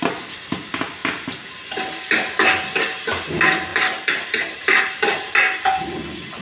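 Chopped onions going into hot oil in a pressure cooker and stirred with a metal spoon: a quick run of scrapes and knocks of the spoon against the pot. Several strokes ring with a short tone from the metal, over a faint sizzle.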